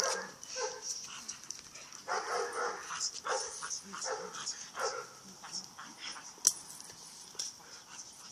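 A dog barking in short repeated bursts as it is worked in protection bite training, with a single sharp crack about six seconds in.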